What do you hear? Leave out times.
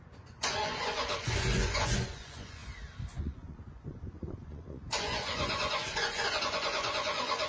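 Cold start of a 1975 Dodge Ramcharger's engine.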